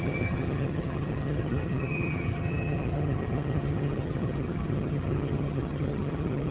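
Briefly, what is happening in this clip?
Running noise inside a Yokohama Municipal Subway 3000S-series car with Mitsubishi IGBT-VVVF drive: a steady rumble of wheels on rail in a tunnel, with faint thin tones above it.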